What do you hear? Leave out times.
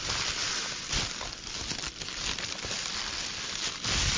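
A plastic bag worn over a hand crinkling and rustling in several bursts as the hand handles a pile of freshly caught fish.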